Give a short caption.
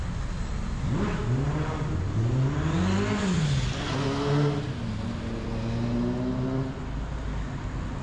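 Street traffic.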